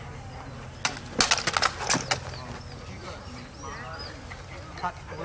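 Longswords clashing: a quick flurry of sharp blade-on-blade strikes starting about a second in and lasting about a second and a half.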